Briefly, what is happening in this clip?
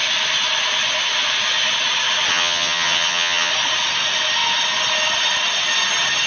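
Large band sawmill running steadily while it saws a white meranti timber into boards, a constant hissing machine noise with a steady whine.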